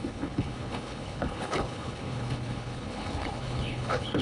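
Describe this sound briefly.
Occasional sharp knocks and clicks as a camper window frame is worked loose by hand.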